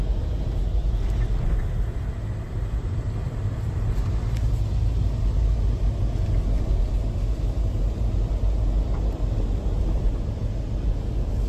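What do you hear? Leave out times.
Steady low rumble of a vehicle driving on a wet, slushy road, heard inside the cabin: engine and tyre noise.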